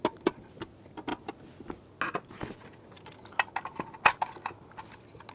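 Irregular light clicks, taps and scrapes from a metal 24-port Cat6 patch panel being handled and worked at with a small hand tool while trying to get it open. There is a slightly louder tick a little past four seconds in.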